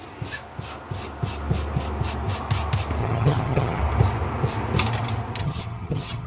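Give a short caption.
Ink stamp pad rubbed and dabbed directly over stitched fabric.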